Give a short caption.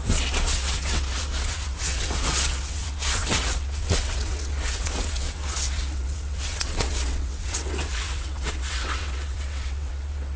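Scattered faint handling noises, light clicks, knocks and rustles, as someone moves about and tidies up beside the work table, over a steady low hum.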